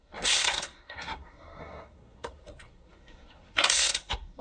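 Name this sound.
ratchet spanner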